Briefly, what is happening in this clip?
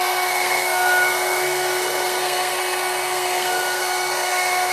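Festool router running steadily at high speed, whining at a constant pitch, as it cuts a juice groove into an oak cutting board with no dust extractor attached. Its level rises and falls a little as the cut goes on.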